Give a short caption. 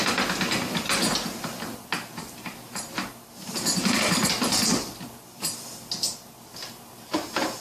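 Hard plastic parts of an electric snow blower clicking and rattling as they are handled and fitted, in three bursts of rapid clicks with a few single clicks between; the discharge chute is being fitted and pinned on.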